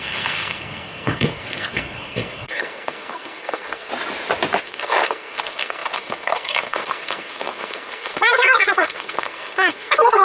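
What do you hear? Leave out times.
Packing tape being ripped off a cardboard shipping box in several short, screechy pulls, among scraping and knocking of the cardboard as the box is opened.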